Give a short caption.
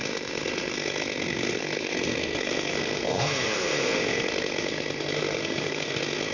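Stihl MS 500i fuel-injected two-stroke chainsaw running at full throttle, cutting wood with a steady high engine note.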